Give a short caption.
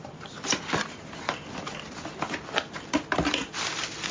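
Hands rummaging through a cardboard box of gifts: irregular rustling, scraping and light knocks of paper, plastic and packaged items being handled.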